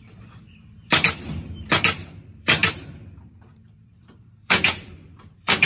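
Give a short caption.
Hammer blows on the wooden rafter framing overhead.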